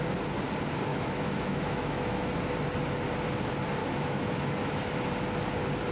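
Plansifter running in a flour mill: steady, loud machine noise with a constant hum.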